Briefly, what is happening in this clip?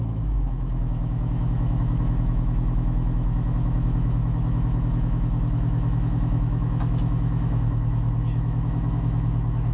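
Toyota MR2's engine idling steadily, heard from inside the cabin.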